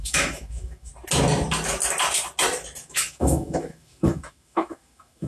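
Irregular knocks, clunks and scrapes as hands work around the tub of a Whirlpool top-load washer, the loudest clunk about a second in.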